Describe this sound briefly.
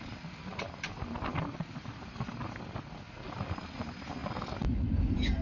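Passenger train running along the line, heard from an open carriage door: a steady rumble of wheels and carriages.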